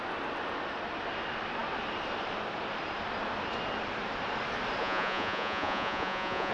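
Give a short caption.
Airbus A350-900 airliner's Rolls-Royce Trent XWB jet engines rushing steadily as it rolls out just after touchdown.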